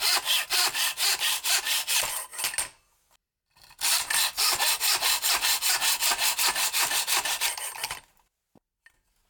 Sound effects > Other mechanisms, engines, machines
hand miter saw cutting trim
A thin kerf hand miter saw cutting wood trim. Minimal processing, hard limiter and normalization only. No NR, compression or EQ. #0:00 two takes cutting quarter round molding #0:10 one take cutting base board Recorded on Zoom F6 with AT2020 microphone.
hand-tools, Miter-saw, saw, woodshop, woodworking